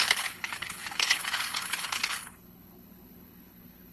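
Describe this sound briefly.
Dillon Super 1050 progressive reloading press, automated by an AmmoBot, loading 9mm Luger: a dense metallic clatter and clinking of brass cases and the working press.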